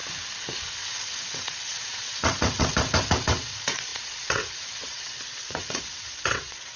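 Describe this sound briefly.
Chopped onions, garlic and coriander frying with a steady sizzle in a steel frying pan while a metal spoon stirs them, scattered clicks and scrapes of the spoon against the pan.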